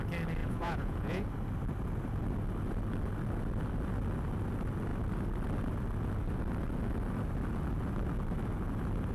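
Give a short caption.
Steady, loud wind rush on the microphone and road noise from a Can-Am Spyder F3 three-wheeled motorcycle cruising at highway speed, with its engine running steadily underneath.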